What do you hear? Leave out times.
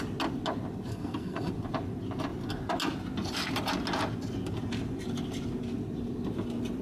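Scattered clicks, taps and knocks of a screwdriver and metal and plastic parts against a bare steel car door as a power door-lock actuator and the inner door handle are fitted back in place.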